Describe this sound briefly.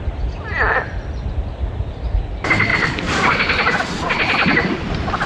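Animal calls.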